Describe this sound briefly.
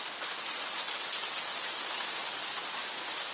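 Steady rain falling: an even hiss with occasional faint drop ticks.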